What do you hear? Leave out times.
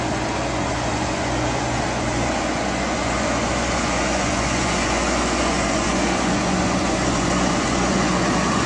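Diesel engine of a JCB backhoe loader running steadily.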